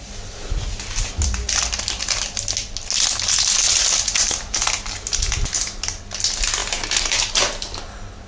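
Thin plastic chocolate-bar wrapper crinkling as hands tear it open and pull it off the bar. The crackly rustling starts about one and a half seconds in and is busiest in the middle and again near the end.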